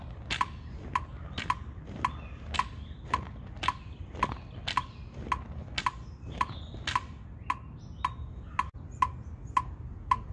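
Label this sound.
metronome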